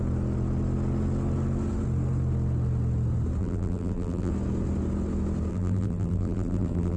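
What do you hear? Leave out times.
Yamaha MT-07's 689 cc parallel-twin engine running steadily at cruising speed, heard raw with no wind noise. Its note shifts a few times with the throttle.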